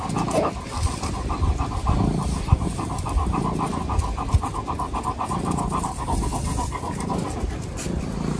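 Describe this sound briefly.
A German Shepherd panting with its tongue out, faint and steady.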